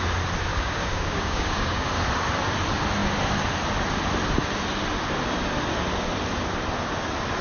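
Steady traffic and street noise with wind rumbling on the microphone, and a low hum that fades out about half a second in. A single short knock about halfway through.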